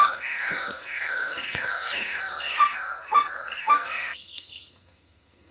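White-breasted waterhen calling, a harsh repeated call about twice a second, each a sharp note followed by a falling sweep. It cuts off abruptly about four seconds in.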